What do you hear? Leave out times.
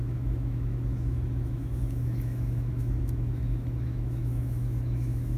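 A steady low hum runs throughout.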